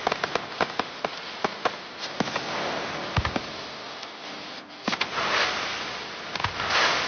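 Fireworks display with ground-launched cakes and comets firing: a rapid string of sharp cracks, a deep boom about three seconds in, then a hissing rush that builds near the end.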